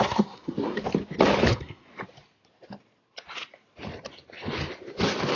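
Cardboard shipping box and its packing rustling and scraping as a large e-bike battery is lowered back into it and the flaps are handled. There are louder crunchy bursts about one and a half seconds in and again near the end, with a quieter stretch between.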